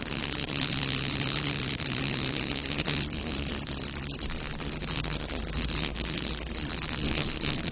The sound of a fly upside down, sort of dying on my kitchen table. Recorded by me on a Tascam DR-05.
die, dies, flies, fly, meurre, mourir, wing